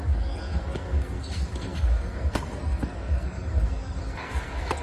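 Tennis ball being hit back and forth on a hard court: a few sharp pops of racket strings striking the ball and the ball bouncing, spaced one to two and a half seconds apart.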